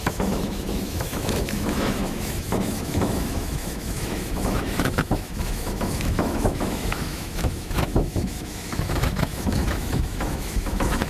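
A whiteboard eraser rubbed across a whiteboard in repeated scrubbing strokes, wiping off marker writing.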